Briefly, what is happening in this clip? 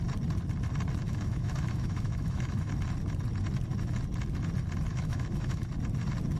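Boeing 777-300ER's GE90-115B engines at takeoff thrust, heard from inside the cabin as a steady, loud low rumble mixed with airflow noise through liftoff and the initial climb.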